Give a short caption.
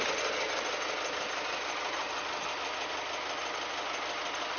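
Nissan Cabstar 45.13's 2.5-litre YD25DDTi four-cylinder diesel engine idling, heard close up near the engine.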